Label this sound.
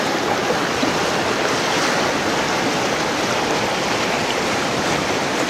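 river rapids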